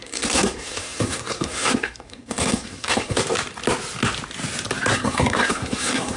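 Cardboard shipping box being opened by hand: the taped seam torn and the flaps pulled back, with a series of sharp rips, scrapes and crinkling of cardboard and paper.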